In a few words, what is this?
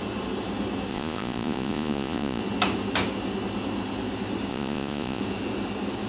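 washing machine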